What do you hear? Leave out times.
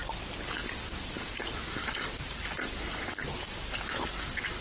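A person chewing a mouthful of York Peppermint Pattie, a soft chocolate-covered peppermint cream. It is faint, with scattered small clicks and smacks from the mouth.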